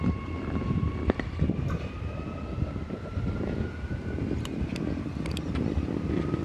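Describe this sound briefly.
Adelaide Metro 4000-series electric train pulling away.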